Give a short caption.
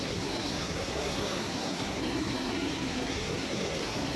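Small forest stream rushing over rocks in a steady, even flow.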